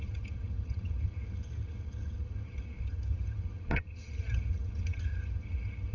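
Footsteps pushing through forest undergrowth and leaf litter, with handheld-camera handling rumble and scattered small crackles. A single sharp crack, such as a stick snapping underfoot, sounds about four seconds in.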